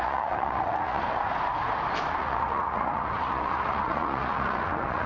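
Steady outdoor background noise: a constant, even rushing hum with no distinct events.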